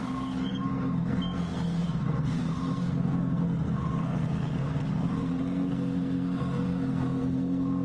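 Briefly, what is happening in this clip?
Ferrari Challenge race cars' V8 engines idling in the pit lane, running steadily with the pitch drifting slowly up and down.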